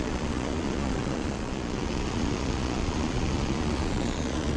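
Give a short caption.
Steady rush of river water pouring over a low-head dam and running through rocky shallows.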